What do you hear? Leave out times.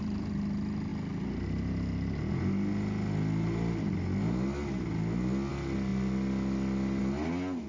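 3W 110CS twin-cylinder two-stroke petrol engine of a 104-inch RC aerobatic plane, driving a 26x10 three-blade propeller on a ground test run. It idles steadily.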